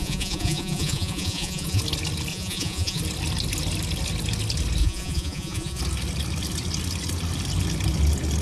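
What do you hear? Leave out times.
Running water trickling and splashing steadily into a garden pond.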